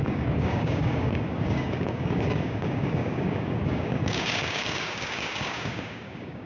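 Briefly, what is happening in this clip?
Fireworks display: aerial shells bursting in a continuous rumble of bangs and pops.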